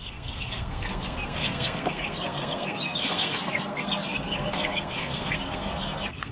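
A flock of five-week-old chicks peeping without pause, many short, high, falling chirps overlapping.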